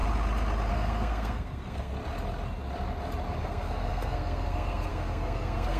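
Engine of a Ford medium-duty service truck idling steadily, a low rumble with a steady mid-pitched tone over it.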